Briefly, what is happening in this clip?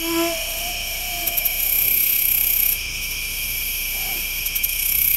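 Crickets and other insects singing: a steady trill.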